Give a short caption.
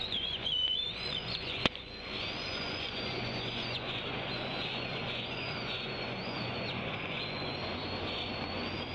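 Outdoor nest ambience: a steady high insect drone with repeated short, wavering high bird chirps.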